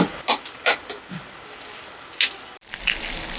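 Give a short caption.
Mostly near silence.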